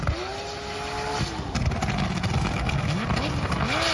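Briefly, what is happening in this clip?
Toyota 1JZ inline-six in a BMW E30 drift car, held high in the revs through long slides while the tyres screech.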